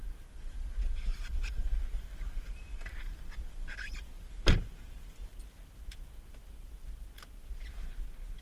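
Someone climbing into the driver's seat of a 2013 Audi A3: clothing rustles and shuffles, then the car door shuts with one solid thump about four and a half seconds in, followed by a few light clicks inside the cabin.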